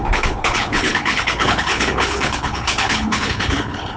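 Rapid, irregular mechanical clicking, several clicks a second, over a low steady rumble.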